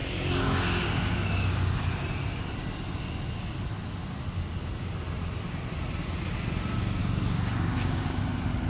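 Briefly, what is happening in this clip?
City street traffic: cars, motorbikes and tuk-tuks passing with a steady engine and tyre rumble.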